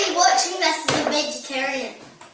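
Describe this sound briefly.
A child talking in a small room.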